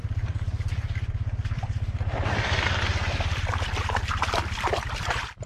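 Water trickling and splashing, with small scrapes and knocks, as an inflatable stand-up paddleboard is pushed off into shallow water, over a low steady rumble. The splashing grows from about two seconds in and stops abruptly shortly before the end.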